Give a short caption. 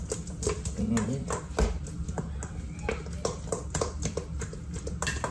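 Sauced ribs being shaken in a stainless steel mixing bowl to coat them: irregular clattering and knocking of the meat pieces against the metal, coming in two long stretches, over a steady low hum.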